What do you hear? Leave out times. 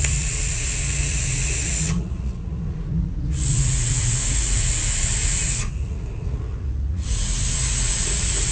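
Mad Hatter rebuildable dripping atomizer, its five-wrap 24-gauge Kanthal coil freshly wetted with e-liquid, fired during a long draw: a hiss of coil vapor and air pulled through the side airflow, in three long stretches with short breaks between them.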